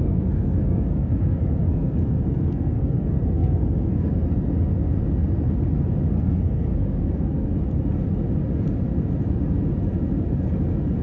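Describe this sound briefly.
Cabin noise of an Airbus A321neo climbing out just after takeoff. Its Pratt & Whitney PW1100G geared turbofans run at climb thrust, and airflow rushes past the fuselage, giving a loud, steady, deep rumble heard inside the cabin by the window. A faint steady whine sits above the rumble.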